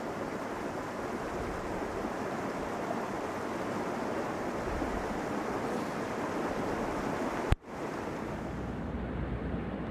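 Steady rushing water of a mountain stream. A sharp click comes about seven seconds in, after which the rush is duller with more low rumble.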